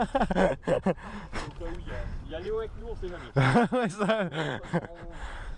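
Men's voices talking and laughing over a low, steady rumble.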